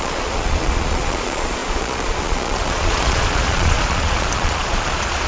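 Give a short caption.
River rapids rushing over boulders: a steady, unbroken rush of water with a deep rumble underneath.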